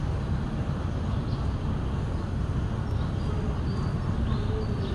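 Steady low outdoor rumble, with faint short bird chirps now and then.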